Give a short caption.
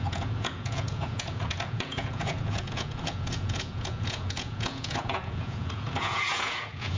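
Small Phillips screwdriver backing out the tiny hinge screws of a laptop display, with a close run of clicks and small metal parts clinking on the table.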